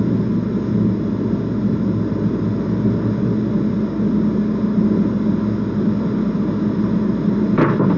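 A pair of dice thrown down a craps table, landing with one sharp knock about seven and a half seconds in, over a steady background hum.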